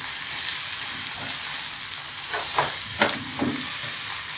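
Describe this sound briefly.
Eggs and cluster beans sizzling in a nonstick frying pan, a steady hiss, while a steel spoon stirs and scrambles them. Irregular scrapes and taps of the spoon against the pan come through the sizzle.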